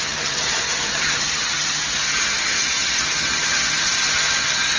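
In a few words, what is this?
model locomotive sound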